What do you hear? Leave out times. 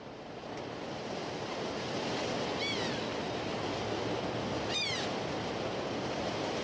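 Steady rain falling.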